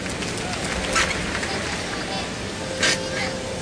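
Arena crowd murmur during an uneven bars routine, with two short, sharp sounds, one about a second in and one near three seconds.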